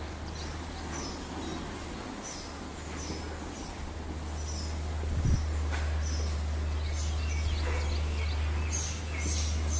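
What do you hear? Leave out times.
Small birds chirping.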